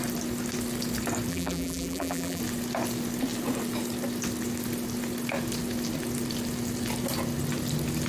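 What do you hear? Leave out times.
Slices of canned meat loaf and stuffed bell pepper rings sizzling in oil in a frying pan, with frequent sharp pops and clicks from spitting oil and the spatula against the pan. A steady low hum runs underneath.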